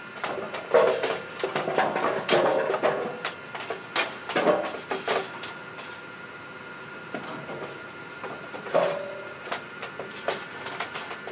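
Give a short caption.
Automatic bowling pinsetter running: bowling pins clattering and knocking against each other and the machine's metal parts in irregular bursts over a steady mechanical hum.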